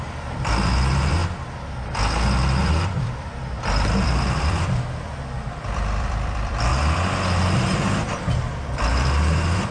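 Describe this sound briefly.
John Deere 8200 tractor's six-cylinder diesel engine running hard under heavy load as it pulls to tear a tree stump's roots out of the ground.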